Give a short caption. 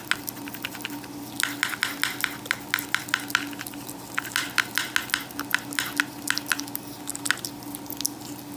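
A stoat licking and chewing leftover food off a plastic lid, making short sharp mouth clicks.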